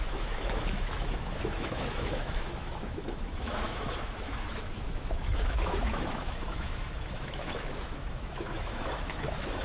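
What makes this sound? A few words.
water sloshing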